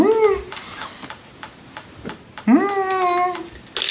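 A person's voice ending a wavering hummed "mm-hmm", then a second short pitched call about three seconds in that rises and holds level.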